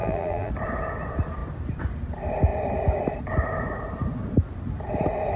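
Darth Vader's mechanical respirator breathing: a hissing in-breath and out-breath alternating steadily, about one full breath every two and a half seconds.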